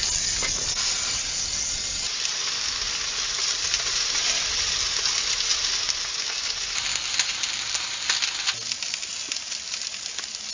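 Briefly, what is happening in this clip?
Roasting lamb shoulder sizzling in a metal pan in a wood-fired oven.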